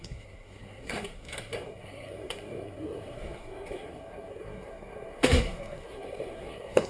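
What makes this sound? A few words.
room noise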